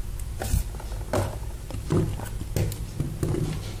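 Several faint clicks and light taps from a metal eyeglass frame being handled and set down on a wooden table.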